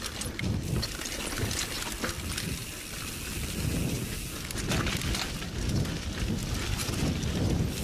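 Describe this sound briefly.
Mountain bike descending a dirt forest trail at speed: knobby tyres rumbling over the ground and wind rushing on the microphone.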